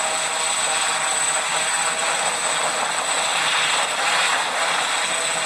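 Steady hiss of noise with no clear source, swelling slightly about three and a half seconds in.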